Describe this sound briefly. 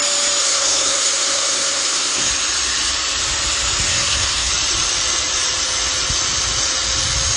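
Electric angle grinder starting abruptly and running with a steady whine.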